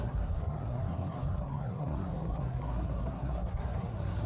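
Insects chirping in high, regular pulses, over a low background rumble.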